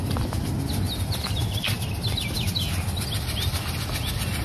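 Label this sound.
footsteps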